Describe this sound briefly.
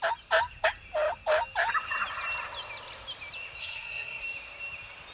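Wild turkey calling.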